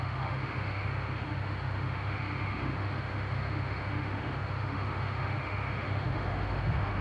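Nissan 370Z's V6 on long-tube headers and a non-resonated carbon-fibre-muffler catback exhaust, idling with a steady low rumble, then revving up near the end. Frogs call in pulses behind it.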